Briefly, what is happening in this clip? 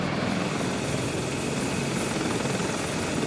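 Helicopters running on the ground: the steady rumble and whine of turbine engines and turning rotors from a CH-53 heavy-lift helicopter and an MQ-8C Fire Scout drone helicopter.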